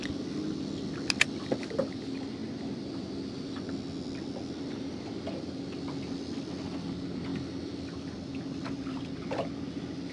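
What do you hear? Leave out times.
Steady electric hum of a Minn Kota Terrova bow trolling motor holding the boat in place on SpotLock, with a few sharp clicks.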